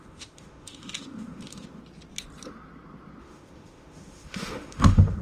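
Small metal clicks and clinks as the parts of a Greenlee knockout punch and the punched-out sheet-metal slug are handled, with a louder clunk and rustle about four and a half seconds in.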